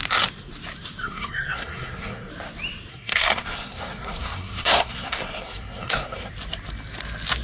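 Canvas tool roll of metal tent pegs being opened and handled: four short rustles and clinks, the last a sharp click a little after six seconds in. A few faint bird chirps and a steady high tone sound behind.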